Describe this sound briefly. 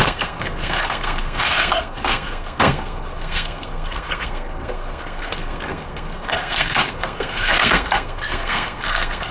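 Cardboard box of trading cards being torn open and its foil-wrapped packs crinkling and rustling as they are pulled out and stacked, in irregular short crackles and taps.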